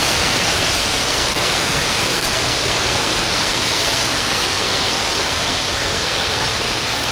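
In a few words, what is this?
wind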